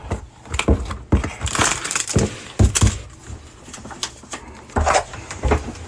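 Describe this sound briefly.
A cardboard trading-card hobby box being torn open and handled: sharp tearing and crackling of cardboard and plastic wrap with taps and scrapes, in separate bursts with quieter gaps between them.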